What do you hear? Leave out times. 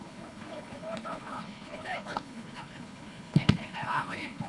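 Distant shouts and calls from players and spectators on an outdoor football pitch, over a steady camcorder hiss.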